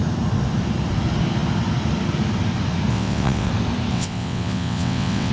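Low, steady rumble of a Boeing 737's jet engines as the airliner rolls along the runway. A sharp click comes about four seconds in.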